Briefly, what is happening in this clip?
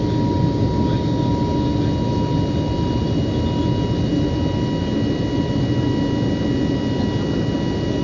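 Steady cabin noise of an Airbus A320neo climbing after takeoff: the roar of its CFM LEAP-1A turbofan engines at climb thrust and the rushing air, with a steady high whine held over it.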